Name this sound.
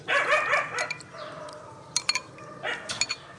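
dog; spoon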